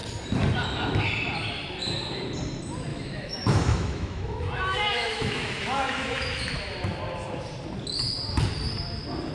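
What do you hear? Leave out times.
Volleyball being hit and bouncing on a wooden gym floor: repeated sharp thumps at irregular intervals, echoing in a large hall, over the chatter of players.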